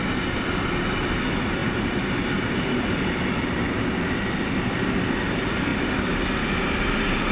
Soundscapes > Urban
Cargo train passing by at a close range. Recorded on Zoom H4n Pro (stock mics)